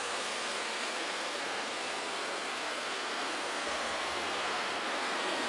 Stormy weather and strong wind
Today there was an extreme storm that motivated me to record the resulting soundscapes in a mini-recording-session...